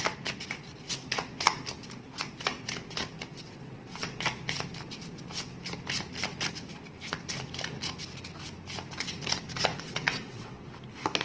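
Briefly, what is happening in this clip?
A deck of tarot cards shuffled by hand.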